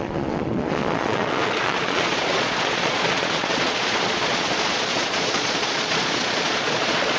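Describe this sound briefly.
Heavy hail pelting corrugated metal sheeting and the ground as a dense, steady clatter.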